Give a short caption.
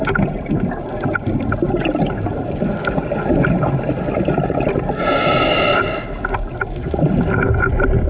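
Scuba diver breathing through a regulator underwater.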